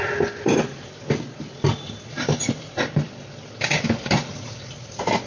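Irregular clinks and knocks of kitchen utensils and dishes being handled on a counter, about a dozen separate strikes, the loudest about half a second in.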